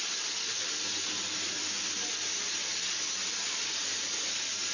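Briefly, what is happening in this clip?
Battery-powered Tomy Trackmaster / Plarail toy train running, its small electric motor and gearbox giving a steady, even whir with no breaks.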